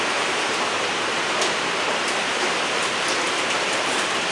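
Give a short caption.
A steady, even hiss with a few faint soft ticks, no pitch and no rhythm.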